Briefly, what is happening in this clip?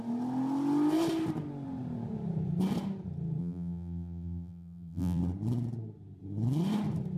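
Volkswagen MK4 GTI's VR6 engine revved repeatedly at standstill through a near-stock exhaust with an aftermarket can muffler, heard at the tailpipe.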